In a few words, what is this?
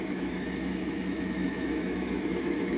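electric winch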